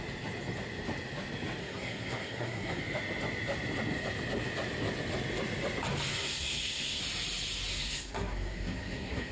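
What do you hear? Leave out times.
Narrow-gauge steam train, locomotive 99 4511 and its passenger coaches, rolling past and growing louder: wheels clicking over the rail joints, with a steady high-pitched ring from the wheels.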